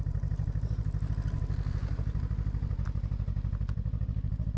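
Snowmobile engine idling steadily, a fast even pulsing with no revving.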